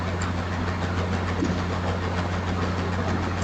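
Steady low electrical hum with a faint hiss, with two faint ticks, one about a third of half a second in and one a little under one and a half seconds in.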